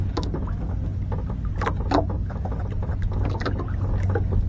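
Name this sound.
motor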